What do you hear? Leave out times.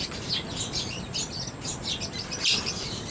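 Lovebirds chirping continuously in quick, high twitters, with a handful of louder, sharp calls standing out.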